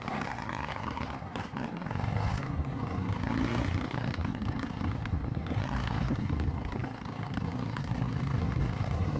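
Engine of a modified ex-military off-road truck working hard under load as it climbs a steep bank out of a mud pit, its pitch rising and falling as the driver works the throttle.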